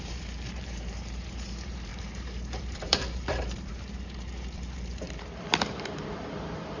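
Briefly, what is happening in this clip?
Tonteki (pork steak) cooking in a frying pan, sizzling steadily, with a few sharp clicks and taps.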